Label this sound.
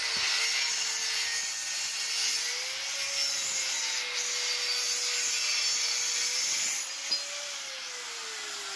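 angle grinder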